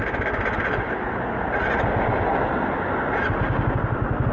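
Motorcycle engine running unevenly as it starves of petrol, its low firing pulses ragged at first. About three and a half seconds in they become fast and regular as the engine picks up again on the reserve fuel. A steady rush of wind and road noise runs underneath.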